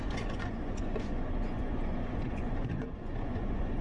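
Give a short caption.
Steady low rumble of a car running, heard inside its cabin.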